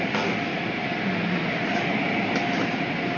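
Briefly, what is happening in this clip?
Automatic car wash heard from inside the car: tall rotating brushes scrubbing against the body and glass while water sprays, a steady rushing wash with a faint steady whine underneath.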